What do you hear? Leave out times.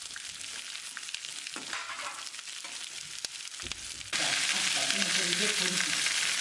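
Sliced onions and dried red chillies frying in oil in an aluminium kadai, with a steel spoon clicking and scraping against the pan as they are stirred.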